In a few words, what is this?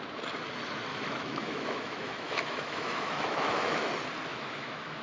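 waves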